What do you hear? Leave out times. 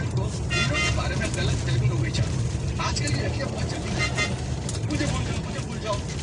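Steady low rumble of a vehicle driving, with people's voices over it.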